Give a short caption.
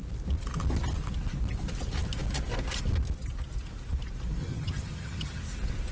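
Truck driving along a rough dirt track: a steady low rumble of engine and tyres, broken by frequent knocks and rattles over the bumps.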